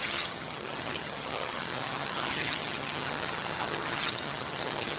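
Fast-flowing shallow stream rushing over rocks: a steady wash of running water.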